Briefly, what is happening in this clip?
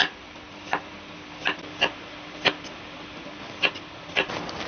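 Kitchen knife chopping on a cutting board.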